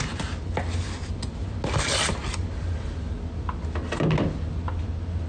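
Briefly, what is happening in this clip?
Kitchen handling noises while icing a cake.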